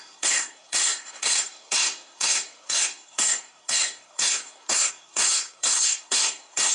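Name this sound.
hammer on anvil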